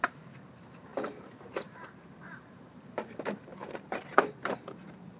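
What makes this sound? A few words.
recoil starter housing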